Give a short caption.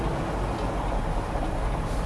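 Semi truck's diesel engine running steadily, heard from inside the cab as the tractor-trailer backs at walking pace.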